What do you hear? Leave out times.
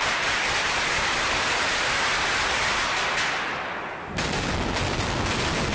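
Controlled drill-and-blast detonation of explosive charges in a rock tunnel face.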